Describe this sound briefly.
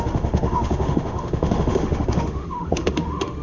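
Continuous rough rumbling and scraping of the FeelFree Lure 13.5 kayak being hauled out over the boat ramp.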